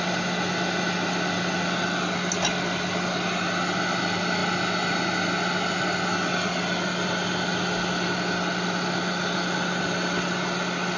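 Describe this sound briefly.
Steady whirring hum of a small electric fan motor on a workbench.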